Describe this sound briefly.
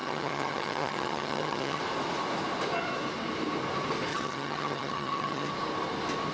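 Shin-Keisei 8000 series electric train running steadily, heard from the cab. Wheels roll on the rails with occasional short clicks over rail joints, and a steady whine sits over the running noise.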